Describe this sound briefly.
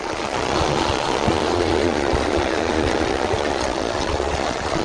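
Outdoor ambience dominated by wind rumbling on the microphone.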